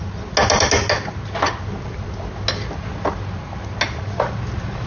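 Sharp clicks and taps of kitchen utensils and a container being handled while palm sugar is got out for the soup: a quick run of about six clicks near the start, then single clicks about once a second.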